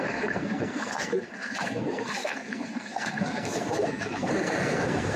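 Small waves washing in over a black-sand, rocky shore, with scattered light clicks and knocks.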